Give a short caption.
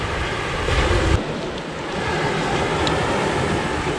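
Steady rush of wind and sea surf.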